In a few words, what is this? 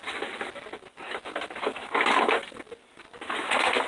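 paper wrapper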